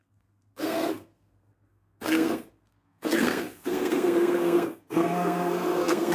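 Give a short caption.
Hand-held immersion blender puréeing cooked apples in a pot into applesauce.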